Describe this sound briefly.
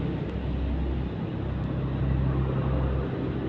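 Low rumble of motor traffic.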